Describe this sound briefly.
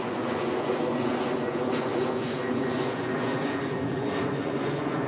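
The twin GE90-115B turbofans of a Boeing 777-300ER running at take-off power during the take-off roll: loud, steady jet noise with several constant humming tones.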